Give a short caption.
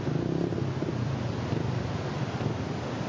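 Muddy river water rushing over rocks, a steady loud rush throughout.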